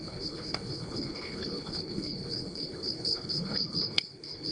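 Crickets chirping in a steady train of rapid, even pulses at a high pitch over a low background rumble, with a single sharp click about four seconds in.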